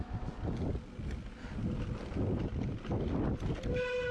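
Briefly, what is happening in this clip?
Mountain bike rolling over a wet, muddy trail: a steady rumble and rattle of tyres and frame.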